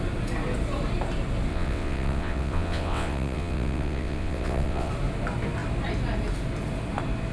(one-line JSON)
{"title": "Linsen S. Rd., Taipei City - In the restaurant", "date": "2013-10-10 11:36:00", "description": "In the restaurant, Binaural recordings, Sony PCM D50 + Soundman OKM II", "latitude": "25.04", "longitude": "121.52", "altitude": "13", "timezone": "Asia/Taipei"}